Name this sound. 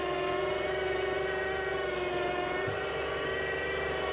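elevator motor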